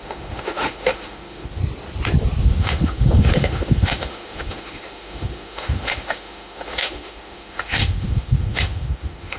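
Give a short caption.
Kitchen scissors snipping through the gut membranes of a fish being cleaned.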